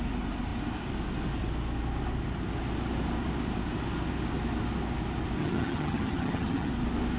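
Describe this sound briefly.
Farm tractor engine running steadily under load, with a low hum and wind noise on the microphone.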